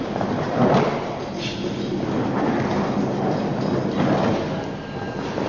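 Thuds and slaps of a body landing on a padded mat during jujitsu rolls and break-falls (ukemi), over steady background noise. The loudest thud comes about a second in.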